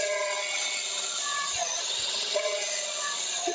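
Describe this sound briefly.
Electric angle grinder cutting through steel rod, running with a loud high whine that dips briefly under load.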